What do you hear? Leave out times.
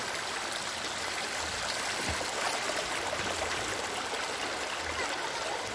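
Shallow stream rushing steadily over stones, a continuous even wash of moving water.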